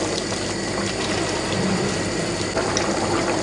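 Roe deer ragù simmering in a wide pan, a steady soft bubbling, while a wooden spoon stirs through it.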